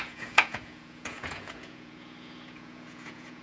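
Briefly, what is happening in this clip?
Kitchen utensils clattering as they are handled and set down on a countertop.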